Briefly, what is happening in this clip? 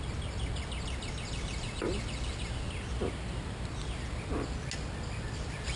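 Wild songbirds chirping and trilling over a steady low rumble, with a few sharp clicks.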